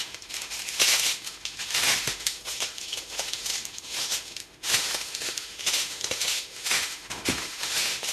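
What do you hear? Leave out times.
Plastic bags crinkling and rustling as small bags of diamond-painting drills are picked up, shuffled and sorted on a large clear plastic bag, in irregular bursts with short pauses between them.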